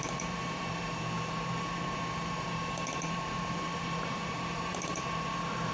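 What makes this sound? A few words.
computer mouse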